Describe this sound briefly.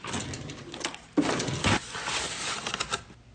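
A flour bag being opened and handled.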